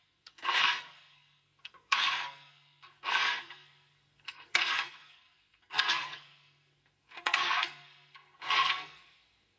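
A hand file rasping across the teeth of a crosscut handsaw held in a vise, sharpening it: eight even push strokes, about one every second and a half. Each stroke sets off a low hum from the vibrating saw plate.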